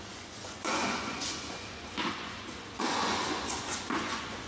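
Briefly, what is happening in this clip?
Tennis rally.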